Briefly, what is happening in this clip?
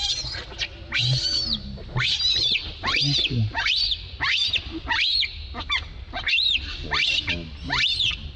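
Baby macaque crying in distress.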